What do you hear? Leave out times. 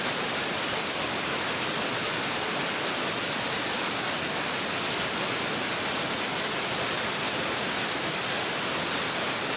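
Waterfall pouring over rock ledges: a steady, loud rush of water.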